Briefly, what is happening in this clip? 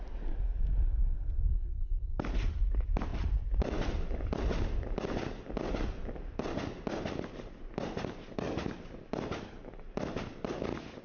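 Winda 'Fish Tank' 500-gram consumer firework cake firing.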